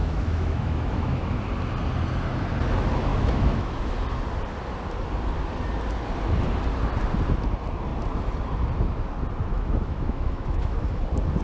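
Street traffic and wind rumbling on the microphone of a camera on a moving bicycle, a steady noise with no clear single event.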